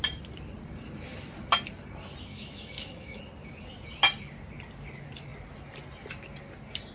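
Kitchen utensils clinking against dishes and pots: three sharp clinks a few seconds apart, then a couple of fainter taps near the end, over a steady low hum.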